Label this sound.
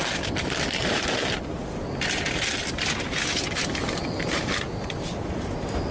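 plastic bag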